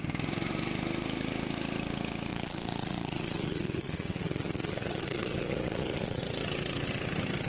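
Go-kart engines running steadily as karts drive past on the track.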